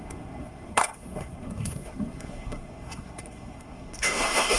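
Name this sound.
car engine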